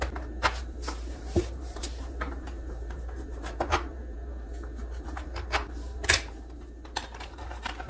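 Light, scattered clicks and scrapes of a knife and a cake server against an aluminium baking pan as a cake is cut and a slice is lifted, with the sharpest click a little past six seconds in and a quick run of clicks near the end.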